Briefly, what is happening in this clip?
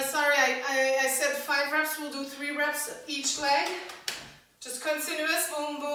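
A woman speaking in a small room, in three stretches with short pauses between them.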